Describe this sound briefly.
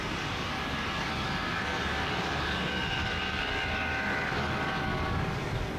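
Condor Airbus A321 jet airliner passing overhead in flight.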